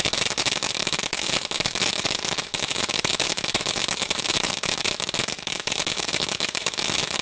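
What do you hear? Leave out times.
Humdinger 200 g firework fountain crackling.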